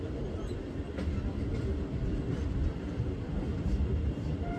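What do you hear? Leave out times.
Mumbai suburban electric local train running on the track, heard from an open coach doorway: steady wheel and coach noise with a few faint clicks.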